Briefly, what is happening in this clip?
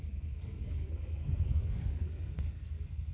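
Wind buffeting the microphone.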